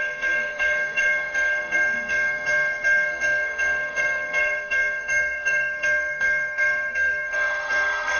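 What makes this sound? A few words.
crossing bell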